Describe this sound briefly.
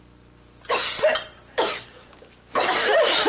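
Handheld fire extinguisher discharging onto an oven grease fire.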